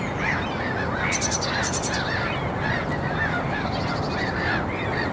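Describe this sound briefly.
Park ambience: many birds calling over one another against a steady background rush.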